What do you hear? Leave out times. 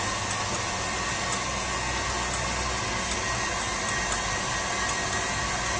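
KitchenAid Heavy Duty stand mixer running steadily, its wire whisk whipping plant-based egg whites in the steel bowl, with faint light ticks throughout.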